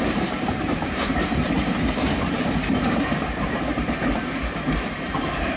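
Vintage Southern Railway passenger carriages of a steam train rolling past, their wheels rumbling steadily and clicking irregularly over the rails.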